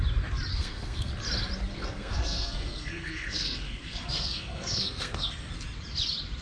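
Birds chirping: a run of short, high, falling notes two or three a second, over a low rumble.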